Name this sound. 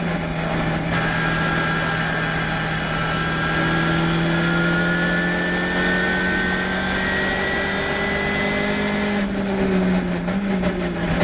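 car engine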